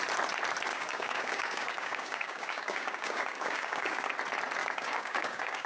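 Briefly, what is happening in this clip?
Audience applauding: many hands clapping together, starting a moment in and going on steadily.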